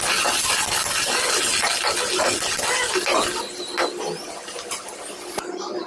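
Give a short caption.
Green chillies and coriander leaves frying in hot oil in a non-stick wok, a steady sizzle with the clicks of stirring.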